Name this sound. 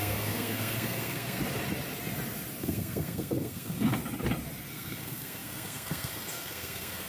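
traffic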